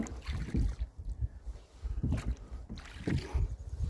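Oars rowing a small boat: about five strokes, spaced unevenly a second or so apart, each a short sharp knock and swish. A low rumble of wind on the lavalier microphone runs underneath.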